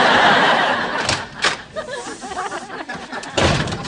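Studio audience laughing, fading over the first two seconds, with a couple of sharp clicks; then a door slams shut once, loudly, about three and a half seconds in.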